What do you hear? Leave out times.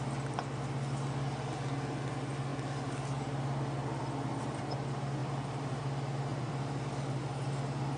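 Steady low hum of a running lathe.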